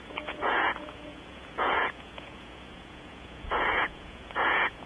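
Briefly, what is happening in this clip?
Barn owl giving short, harsh, hissing calls.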